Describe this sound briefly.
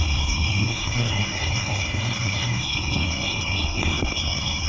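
Crickets and other insects chirping steadily in a chorus of several layered, pulsing high tones over a low rumble.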